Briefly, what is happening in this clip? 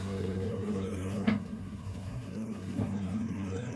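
Diesel engines of hydraulic excavators, among them a Hitachi Zaxis amphibious excavator on pontoon tracks, running steadily while digging in peat mud.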